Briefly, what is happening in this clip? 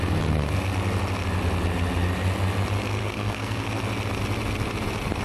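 Multirotor drone's electric motors and propellers whirring loudly and steadily, heard from a camera on board.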